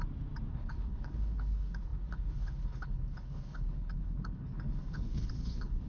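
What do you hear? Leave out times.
In-cabin sound of a Kia Rio's 1.2-litre four-cylinder petrol engine and tyre noise while driving.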